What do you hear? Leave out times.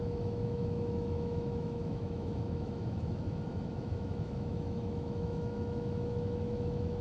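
Cabin noise of an Airbus A320 on final approach: a steady rush of engines and airflow with a steady engine tone that drops slightly in pitch as the thrust comes back for landing.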